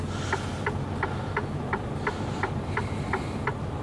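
Truck cab with the diesel engine idling low and steady, and an even, rapid ticking signal from the dashboard, about three ticks a second.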